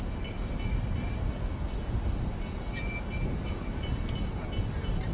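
Steady low rumble of city street traffic, with a few faint short high chirps and light clicks.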